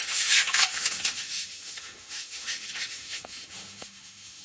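Rough scraping and rubbing on a metal cooking pot, a pot being scoured. The hardest scraping comes in the first second or so, followed by lighter, uneven rubbing strokes.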